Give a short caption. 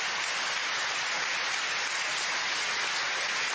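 Large audience applauding steadily: a dense, even wash of many hands clapping.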